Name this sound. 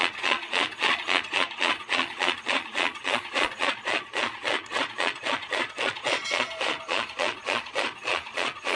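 chaff cutter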